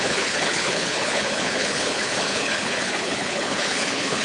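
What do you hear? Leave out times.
Freight train cars rolling past at close range: a steady rumble and rattle of steel wheels on rail with clickety-clack over the joints and faint thin wheel squeal.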